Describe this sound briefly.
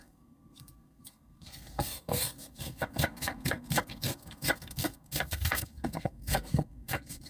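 Chef's knife slicing an onion on a wooden cutting board, each cut ending in a knock of the blade on the board.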